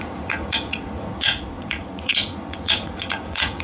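Pliers forcing a small part out of an opened hard disk drive's metal chassis instead of unscrewing it: a string of irregular sharp metallic clicks and snaps, about eight to ten in four seconds.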